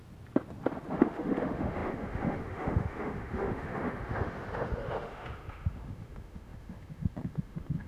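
Horse's hooves splashing through shallow water at a canter for about five seconds, then lighter hoofbeats on grass as it leaves the water.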